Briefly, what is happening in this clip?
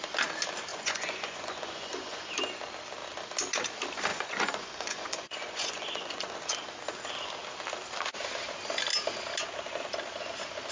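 Scattered light metallic clicks and taps as a rebuilt Shimano coaster-brake rear wheel is fitted into a bicycle frame and its hardware at the chainstay is fastened by hand.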